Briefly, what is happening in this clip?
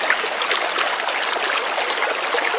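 Steady running water, like a stream trickling.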